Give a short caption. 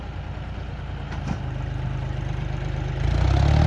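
Diesel tractor engine running.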